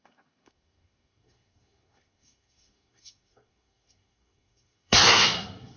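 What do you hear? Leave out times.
Hammer blows on the steel plunger of a homemade hammer crimper, crimping a copper lug onto a pair of battery cables.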